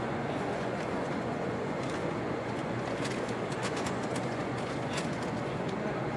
E 42nd St, New York, NY, USA - Grand Central Terminal at night
Grand Central Terminal, Main Concourse, at night.
United States, 5 April 2022